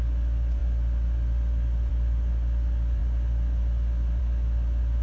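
A steady low mechanical hum, unchanging throughout, with a faint thin tone above it.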